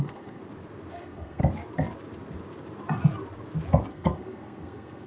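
Clicks of a computer mouse and keyboard, about nine short ones, several in quick pairs, over a faint room hiss.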